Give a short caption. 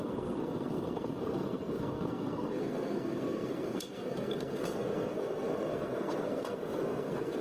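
Propane forge burner running with a steady rushing noise.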